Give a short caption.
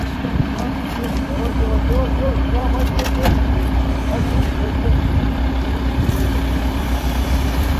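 A fire engine running with a steady hum while firefighters hose water onto a burning car, with people's voices in the background.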